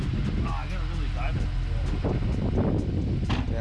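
Honda S2000 engine idling steadily, with people talking over it.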